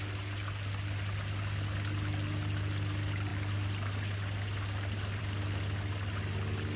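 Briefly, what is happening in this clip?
Water running steadily in a rock-edged garden pond, an even trickling and splashing.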